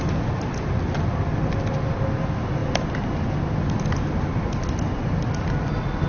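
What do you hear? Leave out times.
Typing on a computer keyboard: irregular runs of quick keystrokes over a steady low hum.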